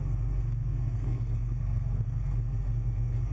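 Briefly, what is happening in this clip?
Big Bear Choppers motorcycle's V-twin engine running loud and steady while riding at road speed, with a deep, low engine note.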